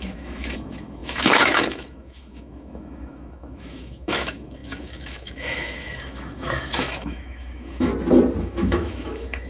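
Scattered knocks and clatter from objects being handled, with one loud crack about a second in and a run of quicker knocks near the end.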